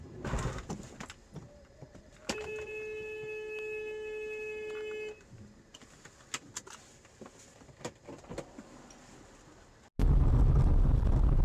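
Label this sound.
car horn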